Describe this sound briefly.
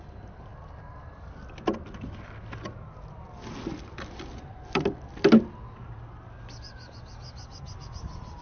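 Clear plastic bag of dry cat food rustling and crackling, with kibble rattling, as a kitten pushes into it and hands work the bag.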